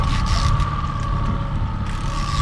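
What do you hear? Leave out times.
Boat motor running steadily, with a low rumble and a wavering whine.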